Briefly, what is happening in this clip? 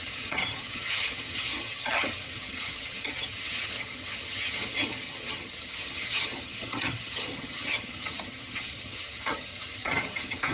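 Shredded beef sizzling steadily in a frying pan as a slotted metal spoon stirs it, with frequent sharp clicks of the spoon against the pan.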